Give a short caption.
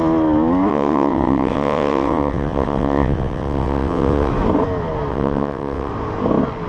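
Honda CR250 two-stroke motocross bike engine revving hard.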